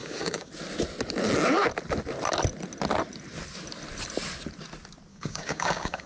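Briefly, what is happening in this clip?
Small hard gear being handled.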